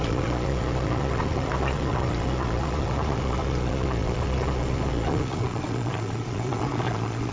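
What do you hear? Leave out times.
Shabu-shabu broth boiling in a shallow pot, a steady light bubbling and crackle over a low hum.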